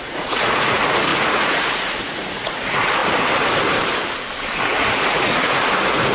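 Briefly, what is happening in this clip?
Ocean surf.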